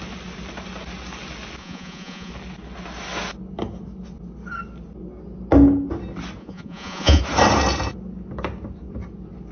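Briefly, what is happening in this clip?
Empty glass canisters are set down on a wooden countertop with sharp knocks. Dry bow-tie pasta is poured from its cardboard box into a glass canister.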